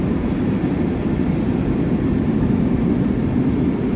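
A train's steady low rumble, with a faint high whine above it that fades out about halfway through.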